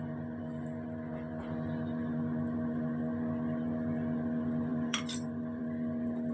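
Steady droning hum, with a short clatter of a wooden spatula against a steel kadai of rice about five seconds in.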